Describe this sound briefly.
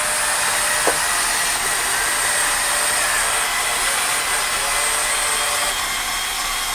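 Electric motors of a LEGO Technic 42100 Liebherr R9800 excavator model whirring together with gear noise as one-touch control drives several of them at once, moving the boom and bucket. The whir changes pitch a few times.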